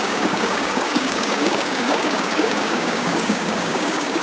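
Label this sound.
stream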